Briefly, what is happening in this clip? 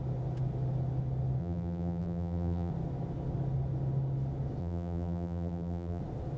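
Cabin noise of an L0 series superconducting maglev accelerating from about 165 to 240 km/h while running levitated.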